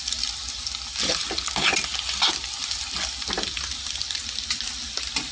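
Peeled, cornstarch-coated shrimp frying in hot oil in a nonstick pan: a steady sizzle with spattering crackles, and a few sharper clicks and knocks about one and a half seconds in.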